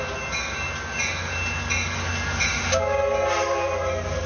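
Amtrak F59PHI diesel locomotive passing close by at low speed, its engine and wheels making a steady low rumble. Its hybrid K5LA air horn, a chord of several tones, cuts off just as the sound begins, then blows again about three seconds in for about a second and a half.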